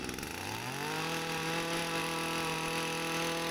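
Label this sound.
brush cutter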